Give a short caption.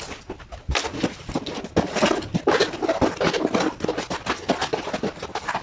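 A large cardboard shipping box and its packing being opened and handled: a dense, irregular run of rustling, scraping and crinkling.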